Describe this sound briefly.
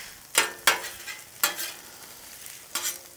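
Metal spatula scraping across a Blackstone griddle's steel top, pushing potato crowns through hot oil, with the oil sizzling under them.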